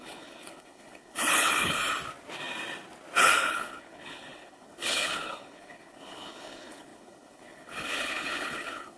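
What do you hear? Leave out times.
A man breathing hard and gasping, out of breath from a long uphill hike, in five or six loud separate breaths.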